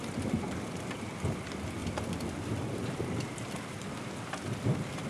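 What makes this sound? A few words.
thunder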